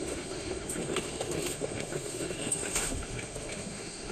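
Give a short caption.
Chicken curry with potatoes boiling in a clay handi over a wood-fired chulha: faint, steady bubbling with a few light clicks as the clay lid and ladle are handled.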